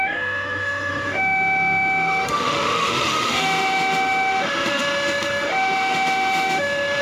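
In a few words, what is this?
crossing alarm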